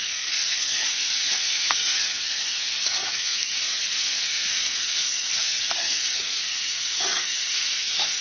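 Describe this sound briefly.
Shredded cabbage, green peas and boiled minced meat sizzling steadily in hot oil in a kadai, stirred and tossed with a metal spoon that scrapes and clicks against the pan every so often.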